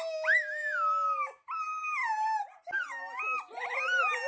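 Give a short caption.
A dog howling and yowling in long, wavering cries that bend up and down in pitch, with two short breaks, while it is rocked around on its back in play.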